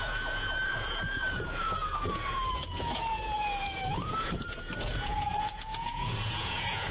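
Police car siren wailing: a slow rise and fall in pitch that jumps sharply back up a little past halfway, then sags and fades near the end, over the low rumble of idling traffic.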